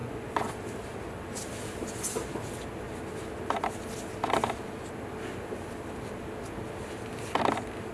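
Disposable plastic gloves crinkling and scuffing against a 3D-printed resin diamond as it is turned over in the hands, with a few short clicks and rubs, over a faint steady hum.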